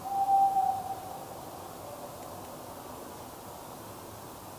Durweston, Dorset, UK - Owls at Dusk
4 April 2012, 20:49